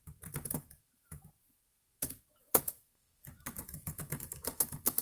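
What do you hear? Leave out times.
Typing on a computer keyboard: several bursts of quick keystrokes with short pauses between them.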